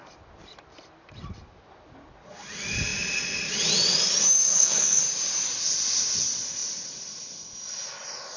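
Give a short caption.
Schubeler 120 mm electric ducted fan in a Sebart Avanti XS model jet.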